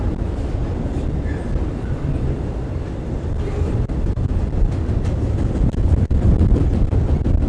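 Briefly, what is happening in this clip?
Freight train of auto rack cars rolling across a steel trestle bridge.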